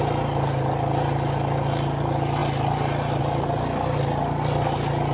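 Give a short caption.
Suzuki Quad Runner LT160 ATV's single-cylinder four-stroke engine running under way across rough grass.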